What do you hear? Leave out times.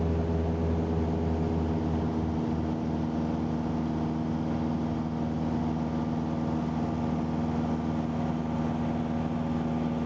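Cessna 172SP's four-cylinder Lycoming engine and propeller droning steadily in flight, heard from inside the cabin.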